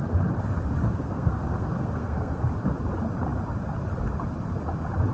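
Low, muffled underwater ambience: a steady rushing wash with no distinct events.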